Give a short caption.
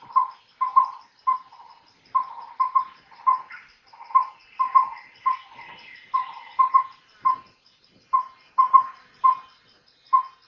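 Collared owlet (collared pygmy owl) hooting: short mellow whistled notes, all at one pitch, repeated in quick groups of two to four, like its "wüp-wüwü-wüp" phrase. Behind it runs a steady high insect trill.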